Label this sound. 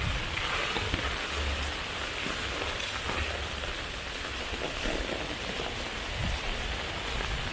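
rain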